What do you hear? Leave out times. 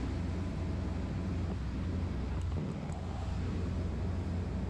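Wind buffeting the microphone at the rail of a moving passenger ferry, over the rush of its wake and a steady low engine drone.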